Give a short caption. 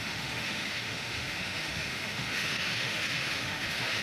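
Wire spool winding machine running, winding galvanized wire onto small spools with a steady mechanical clatter and hiss.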